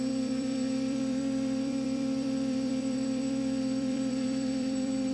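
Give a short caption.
TBS Discovery Pro quadcopter's electric motors and propellers running at a steady pitch, heard up close from the camera on its frame.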